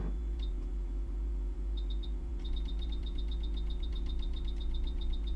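Soldering station's control panel beeping as its temperature is set to 350 degrees. A single beep comes first, then a few, then a fast run of about eight high beeps a second lasting over three seconds. A steady mains hum lies underneath, with a light knock at the start and another near the end.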